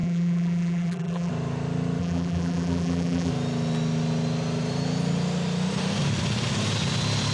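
Light super stock pulling tractor's turbocharged diesel engine holding a steady high idle. About six seconds in it throttles up into a rough, heavy roar with a rising turbo whine as the tractor starts its pull against the sled.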